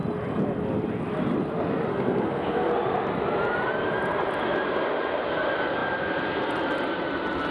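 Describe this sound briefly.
Airbus A330 MRTT tanker-transport's jet engines running as it lands and rolls out along the runway: a steady jet noise with a high fan whine that slides slowly in pitch.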